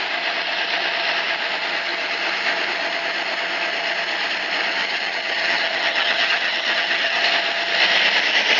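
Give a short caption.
Train running through a rail tunnel, heard from on board.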